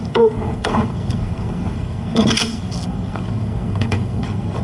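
Channel-lock pliers clicking and scraping on a threaded PVC cap as they wrench it loose from its over-tightened seat: a few sharp clicks, then a louder cluster of clicks about two and a half seconds in.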